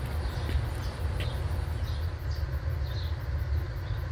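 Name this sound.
bird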